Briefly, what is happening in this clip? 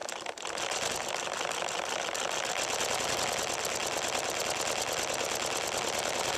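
Hand-cranked Lego Technic model of an inline two-cylinder diesel engine being run.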